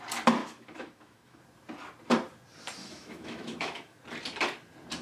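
Rummaging through a vanity drawer full of makeup: compacts, tubes and bottles clicking and knocking against each other as they are moved about. The knocks come irregularly, the loudest about half a second in and just after two seconds.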